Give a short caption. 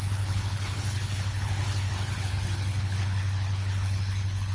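Freight train passing.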